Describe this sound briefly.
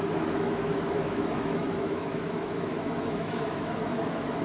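Woodworking-shop machinery running steadily: a constant drone with a low hum.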